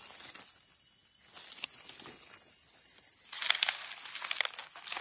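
A steady, high-pitched insect chorus, with crackling rustles of dry leaf litter being handled from about three and a half seconds in until near the end.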